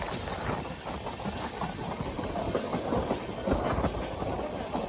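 Moving passenger train heard from on board the 12618 Mangla Lakshadweep SF Express: a steady rumble of the wheels running over the rails, with the rattle of the coach.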